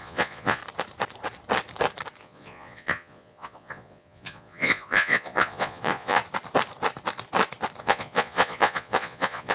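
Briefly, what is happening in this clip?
Close-up crunching and chewing of chalk coated in brown paste and chocolate, taken in big bites: dense crisp crackles with a few short pauses between mouthfuls.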